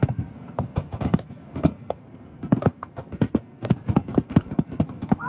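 Fireworks bursting: a rapid, uneven string of sharp bangs and crackles from gold aerial shells. Near the end a high tone rises and holds for about two seconds over the bangs.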